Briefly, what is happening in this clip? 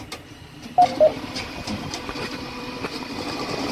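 Post office ATM counting a stack of inserted banknotes.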